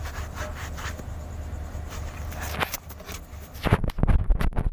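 Hand wiping the inside of a cylinder liner bore in an 8DC9 diesel engine block, cleaning off leftover diesel before the liner goes in. It makes faint scratching and rubbing over a steady low hum, and near the end comes a run of loud, irregular knocks and rubs.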